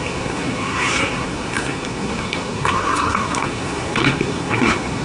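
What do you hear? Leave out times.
Crisp bites and chewing of a milk-chocolate-coated pretzel.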